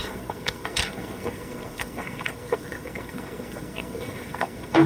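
Mouth chewing sounds and small clicks as a glass soju bottle is handled, then soju poured from the bottle into a small glass near the end. A short louder sound comes about five seconds in.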